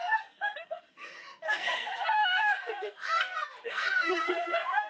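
Women laughing and squealing with delight, high-pitched voices that waver up and down. They are loudest from about two seconds in.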